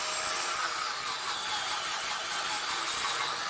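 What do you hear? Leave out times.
Steady rubbing of abrasive paper on a wooden chair, continuing without a break.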